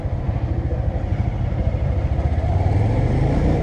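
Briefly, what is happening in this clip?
Motorcycle engine and wind noise while riding.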